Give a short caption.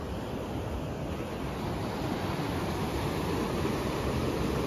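Water rushing through a narrow concrete sluice channel of a small dam.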